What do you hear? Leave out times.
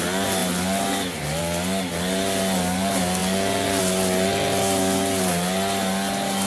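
Stihl FS 90 R string trimmer's small 4-MIX engine running under load as the line cuts tall weeds and grass, its pitch wavering up and down with the throttle.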